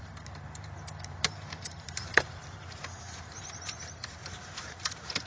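Scattered small clicks and taps of a blade fuse being handled and pushed back into the plastic under-hood fuse box: the IOD fuse going back in to reset the wireless control module. The clicks come a few at a time, the sharpest about two and a half seconds in, over a low steady hum.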